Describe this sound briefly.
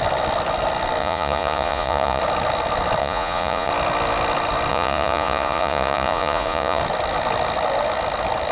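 Small engine of a motorized bicycle running steadily at cruising speed, its pitch holding nearly level, with rough wind noise underneath.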